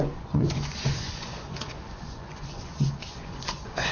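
Oreo cookies being handled and pulled apart on a tabletop: a few faint, short clicks and rubbing sounds.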